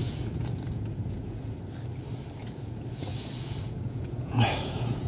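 Steady low drone of a van's engine heard from inside the cab, with a brief, louder pitched sound about four and a half seconds in.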